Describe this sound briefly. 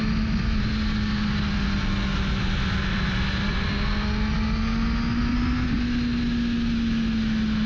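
1998 Suzuki GSX-R 600 SRAD's inline-four engine pulling steadily under way.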